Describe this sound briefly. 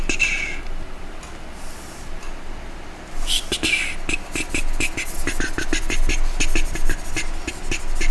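A man whistling softly and breathily: short high notes and falling glides. Under the whistling come quick clicks and the scratch of a stylus on a graphics tablet and keyboard keys.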